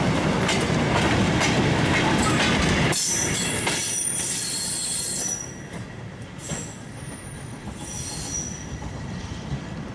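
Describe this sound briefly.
A steam saddle-tank locomotive running past hauling a freight train of flat wagons and goods vans.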